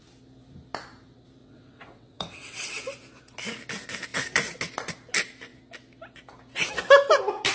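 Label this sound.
laughter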